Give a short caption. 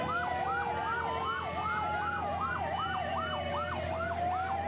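Several fire truck sirens sounding at once.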